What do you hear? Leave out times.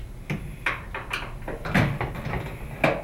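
Phillips screwdriver unthreading the screws of a microwave oven's upper door hinge: faint scattered clicks and small metal knocks as the screws turn out.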